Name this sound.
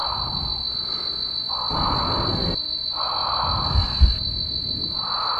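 breathing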